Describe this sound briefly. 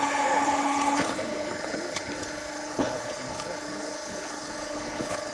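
Electric vertical log splitter's motor humming steadily.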